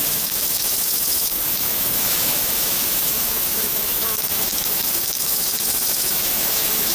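Baby hedgehogs chewing hard food, heard as quick runs of small crunching clicks. One run comes about half a second in and another from about four and a half to six seconds in.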